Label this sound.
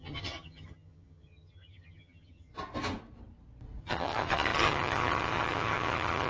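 engine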